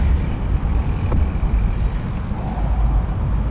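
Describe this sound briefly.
Wind buffeting the microphone of a camera carried on a moving bicycle: a steady low rumble.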